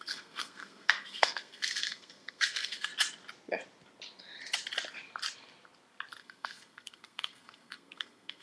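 A rolled paper tube being squeezed and folded flat by hand: irregular crinkling and crunching of paper.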